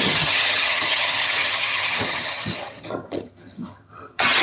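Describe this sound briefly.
Handheld angle grinder working rust off a steel Model A frame, running steadily.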